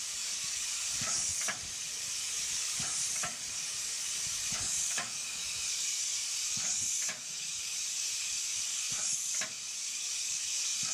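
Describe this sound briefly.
Standing steam locomotive 56 548, a former Deutsche Reichsbahn class 52, hissing steam steadily.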